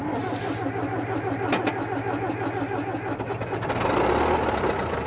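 Engine of a small old John Deere crawler dozer being started, running with a fast even beat; the sound changes and grows louder about four seconds in.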